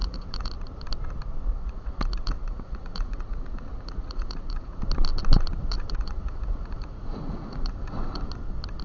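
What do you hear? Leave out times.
Scooter ride: steady low wind rumble on the microphone.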